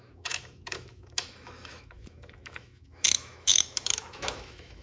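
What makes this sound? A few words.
ratchet wrench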